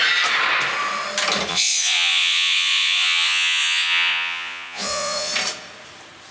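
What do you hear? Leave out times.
Haas VF-2 CNC vertical mill releasing the tool from its spindle: a few light clicks.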